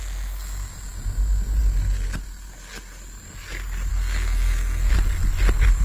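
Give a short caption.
A silicone facial cleansing brush rubbed over a fluffy microphone cover.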